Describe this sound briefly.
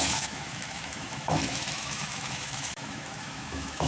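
Hot oil sizzling in a frying pan as slices of boiled potato are laid in, with a few brief taps as the slices go down. The sizzle swells and drops back a few times.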